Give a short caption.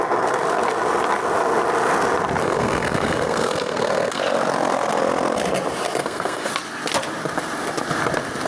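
Skateboard wheels rolling on concrete, with sharp knocks of the board during tricks.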